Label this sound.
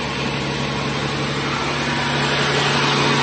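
car engine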